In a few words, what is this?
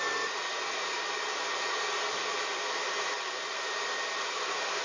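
tool post grinder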